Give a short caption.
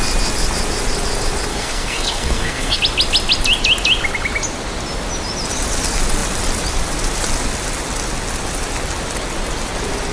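Outdoor ambience.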